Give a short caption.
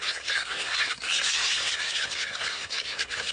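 A feeding flock of black-headed gulls calling continuously with harsh, overlapping squawks, louder in several flurries, amid the flapping of wings.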